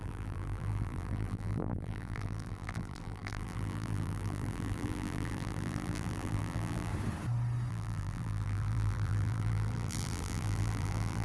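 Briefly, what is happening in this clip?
Motor vehicle engine running at a low, steady drone, its pitch stepping up and down several times as the vehicle changes speed.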